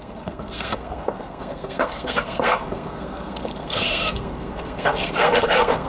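Fillet knife scraping and rubbing on a bamboo cutting board while skinning a yellow perch fillet: a run of short scrapes and light taps, with a longer, brighter scrape about three and a half seconds in and a busier patch of scraping near the end.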